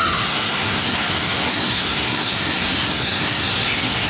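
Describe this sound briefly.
Steady rush of water from a waterfall and its fast-flowing stream, an even hiss with no rhythm.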